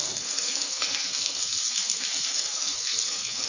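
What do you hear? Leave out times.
Water pouring steadily from a stone spout into a stone bathtub as it fills.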